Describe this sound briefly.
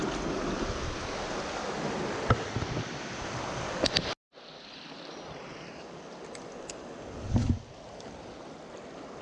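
Creek water rushing over rocks.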